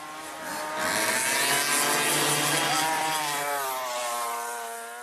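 A high-revving engine starts suddenly, builds over the first second, holds at high revs with small rises and falls in pitch, then fades away near the end.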